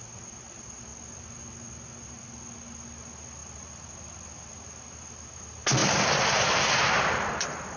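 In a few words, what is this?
rifle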